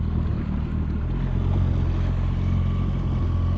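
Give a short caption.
Outboard motor of a small inflatable boat running at a steady speed.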